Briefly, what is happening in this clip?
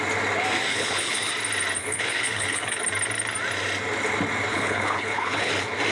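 Wood lathe running steadily with a motor hum underneath, while a hand-held steel chisel scrapes and cuts the spinning wooden charpai leg in a continuous rasping.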